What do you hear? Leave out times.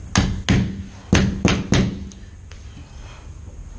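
A mallet knocking a rubber T-molding down into its nailed-down track.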